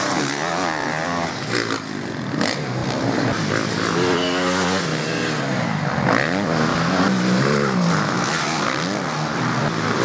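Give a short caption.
Motocross bikes on a dirt track, their engines revving up and down again and again as riders accelerate, shift and ease off while they pass close by.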